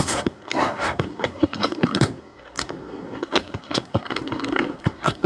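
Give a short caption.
Close-miked chewing of a mouthful of chocolate sponge cake with cream, full of small mouth clicks.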